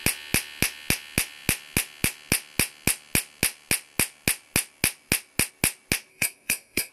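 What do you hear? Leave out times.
Homemade 50,000-volt Marx generator firing: each discharge snaps across its stage spark gaps and the output gap between two screw electrodes.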